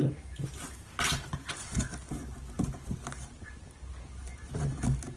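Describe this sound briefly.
Soft, irregular scuffling and light taps from a small terrier and a cat moving on carpet and in a cardboard box.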